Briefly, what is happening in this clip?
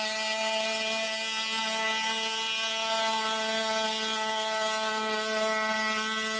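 Boston Dynamics WildCat quadruped robot's onboard combustion engine running loud and steady while the robot gallops, a buzzing drone that holds one unchanging pitch.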